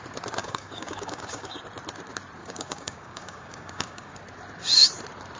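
Pigeon wings flapping, with scattered faint wing clicks, then a short sharp whistle rising in pitch about four and a half seconds in.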